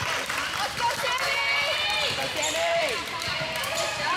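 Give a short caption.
Indoor volleyball rally in a large hall.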